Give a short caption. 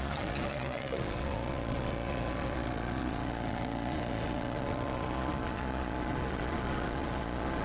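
Tracked excavator's diesel engine running steadily at close range.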